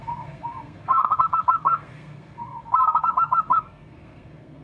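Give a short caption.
A zebra dove (perkutut) singing.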